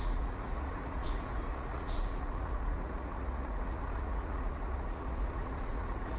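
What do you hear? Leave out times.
Heavy truck's engine idling steadily while stopped, with short hisses of air from its brake system.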